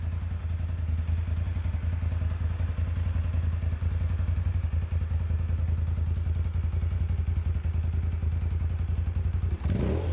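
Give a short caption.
A 2016 Moto Guzzi Stelvio 1200 8V's transverse V-twin engine idling steadily.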